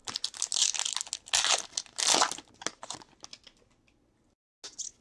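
Foil wrapper of a trading-card pack crinkling and tearing as it is ripped open by hand, a dense crackle for about three seconds, then a few light ticks and a short crinkle near the end.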